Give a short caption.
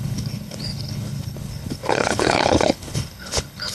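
Young Friesian Appaloosa cross horse moving loose around a round pen under saddle: hoofbeats on dry ground with several loud whooshing bursts spread through.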